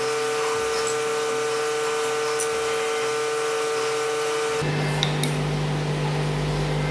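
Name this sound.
hum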